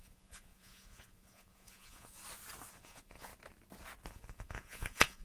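Page of a large paper picture book being turned and smoothed down by hand: soft paper rustling and sliding with scattered light taps, and one sharp tap about four and a half seconds in.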